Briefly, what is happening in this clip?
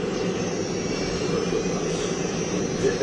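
Laser marking machine running a color-marking job on a metal dog tag: a steady machine hum.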